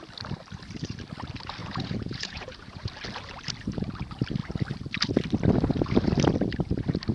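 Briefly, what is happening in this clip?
Wind buffeting the microphone over water lapping and splashing at a kayak's bow as it is paddled, with a splash from the paddle strokes recurring at a steady pace.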